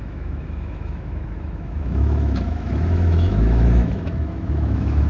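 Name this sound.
pickup truck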